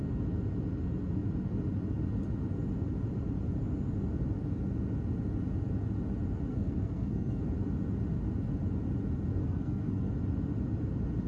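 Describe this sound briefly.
Cabin noise inside a Boeing 737-700 in descent on approach, heard from a window seat beside the wing: the CFM56-7 turbofan engines and the airflow past the fuselage make a steady low drone with a faint whine above it.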